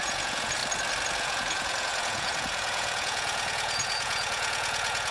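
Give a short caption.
Ural sidecar motorcycle's air-cooled flat-twin engine running steadily at low revs while the outfit is under way.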